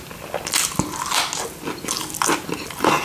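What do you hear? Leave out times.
Close-up chewing of crispy McDonald's French fries: many short, irregular crunches.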